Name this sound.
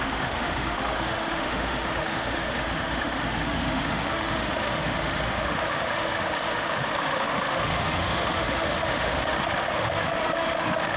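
truck engine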